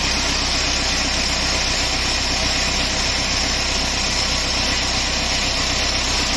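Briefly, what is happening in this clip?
Massey Ferguson 375 tractor's diesel engine running at a steady speed while it drives a tubewell pump, mixed with the steady rush of water pouring from the discharge pipe.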